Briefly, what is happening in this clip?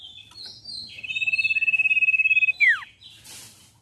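Common iora singing: six long, steady whistles, each ending in a sharp downward slur, given in three pairs with a burst of short chattering notes between the two whistles of each pair.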